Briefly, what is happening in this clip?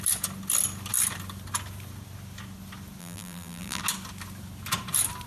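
Hand ratchet wrench clicking as a 12 mm nut is worked loose.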